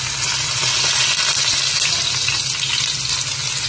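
Chopped garlic sizzling in hot oil with cumin seeds in a nonstick frying pan: a steady soft hiss with scattered small crackles, a little louder between one and two seconds in.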